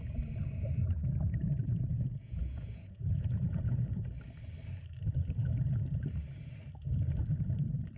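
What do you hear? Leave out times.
A diver's breathing heard underwater: exhaled air bubbling out in regular bursts.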